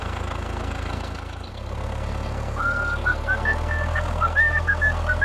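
Tractor engine idling with a steady low rumble that dips briefly before two seconds in and then carries on. From about three seconds in, a string of short high chirps sounds over it.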